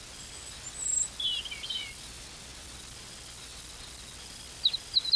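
Small garden songbird calls: a thin high note about half a second in, then a short warbled phrase, and a quick run of five or six sharp chirps near the end.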